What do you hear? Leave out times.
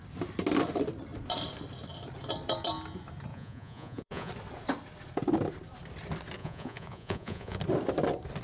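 Eggs knocking and clinking as they are handled in a steel bowl, with a rooster crowing.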